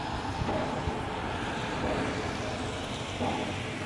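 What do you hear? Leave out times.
Pile driver hammering piles.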